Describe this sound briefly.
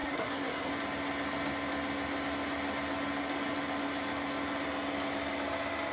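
Metal-turning lathe running under power with a steady mechanical hum and a constant tone while it turns a steel rod into a stepped shaft.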